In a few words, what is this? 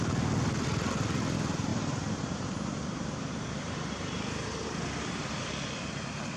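vehicle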